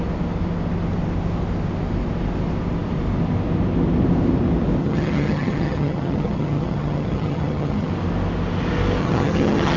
At the roadside, Traffic Sound, Sound of construction
Zoom H2n MS+XY
Hualien County, Taiwan, 29 August